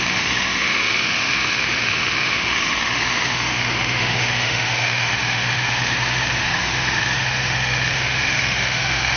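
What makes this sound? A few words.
tractor engine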